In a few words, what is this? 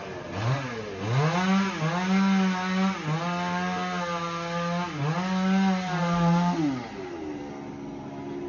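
power saw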